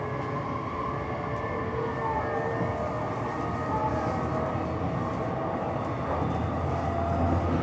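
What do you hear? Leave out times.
Inside the motor car of a JR East E233-series electric train running on the line.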